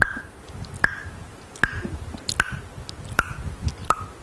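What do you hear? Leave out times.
A series of sharp clicks or taps picked up close to a headset microphone: two quick pairs.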